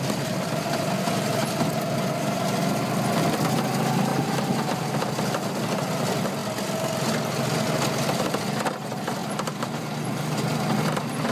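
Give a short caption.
Go-kart's small petrol engine running under way, its whine rising and falling in pitch as the engine speed changes.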